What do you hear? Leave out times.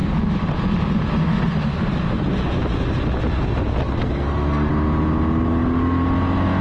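Onboard sound of a vehicle engine pulling uphill under heavy wind noise.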